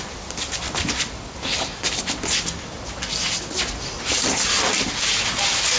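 Quick, uneven scuffing and shuffling of footwork on stone patio paving, mixed with swishes of clothing and of a short polypropylene bat being swung through strikes. A longer, louder scuff-and-swish comes about four seconds in.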